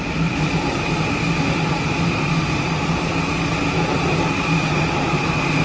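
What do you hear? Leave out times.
Double-deck electric suburban train passing close.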